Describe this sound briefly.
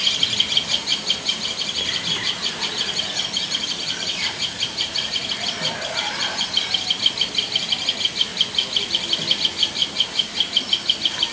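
Outdoor wildlife chorus: a steady, high-pitched, rapidly pulsing chirr, with a few short bird calls over it.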